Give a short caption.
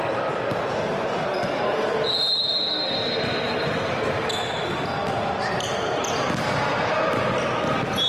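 Indoor basketball game in a large, echoing gym: players' voices overlapping.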